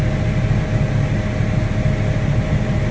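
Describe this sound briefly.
Car engine idling steadily, a low hum heard from inside the cabin, with two abrupt changes in level where the recording cuts.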